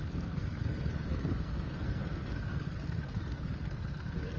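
Motorcycle engine running steadily at low road speed, with a fast, even beat of firing pulses.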